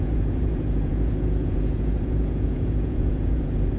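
VW Passat TDI's 2.0-litre four-cylinder diesel running at a steady idle during a forced DPF regeneration, a low, even drone.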